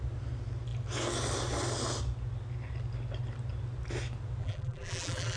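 Instant ramen noodles being slurped: a long slurp lasting about a second, then a short one and another just before the end.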